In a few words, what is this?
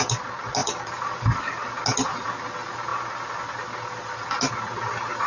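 computer mouse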